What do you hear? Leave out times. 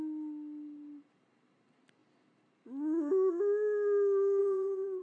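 Basset hound howling.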